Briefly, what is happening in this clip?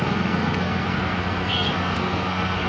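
Tata 2518 tipper truck's diesel engine running steadily at raised revs while the body is tipped up to unload.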